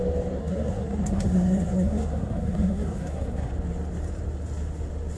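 Steady low engine or motor rumble, with a humming tone that fades away about three seconds in, and a few faint clicks.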